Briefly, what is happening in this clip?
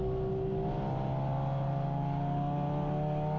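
Race car's engine heard from inside the stripped cabin, running hard under throttle with its pitch climbing slowly.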